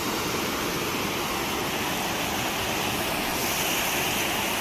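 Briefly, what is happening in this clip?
Flash-flooded mountain river rushing past in a fast, muddy torrent: a loud, steady noise of churning water.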